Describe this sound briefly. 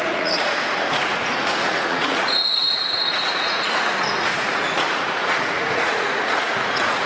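Crowd and court noise in a sports hall during a volleyball match.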